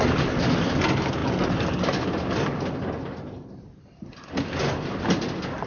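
Plastic casters of a Rösle Videro gas grill rolling over wooden decking boards, a continuous rumble. It dies away briefly about three and a half seconds in, then starts again with a few sharp clicks as the grill is rolled back.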